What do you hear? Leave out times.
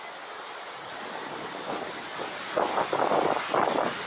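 Surf washing up a sand beach: a steady rushing hiss of foam and water.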